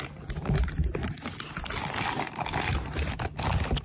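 Clear plastic packaging rustling and crinkling around a wooden bowl as it is handled and lifted inside a cardboard box, with small clicks of handling. There is a louder knock about half a second in and another near the end.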